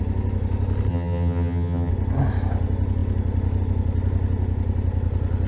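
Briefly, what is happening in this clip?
Yamaha Ténéré 700's parallel-twin engine idling steadily with a low, even pulse.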